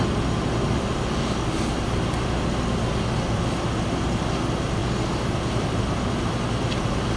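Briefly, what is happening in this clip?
Vehicle engines idling in a steady low rumble.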